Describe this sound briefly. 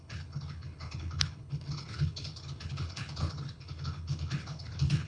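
Fast touch-typing on a computer keyboard: a quiet, continuous rapid patter of key clicks broken by a few brief pauses.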